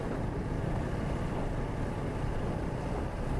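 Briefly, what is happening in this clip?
Motorcycle cruising steadily on a wet road: a constant rush of wind on the microphone over the engine's running and the tyres on wet tarmac.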